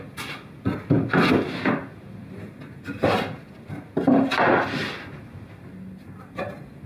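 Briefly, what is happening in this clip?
Workshop handling noise.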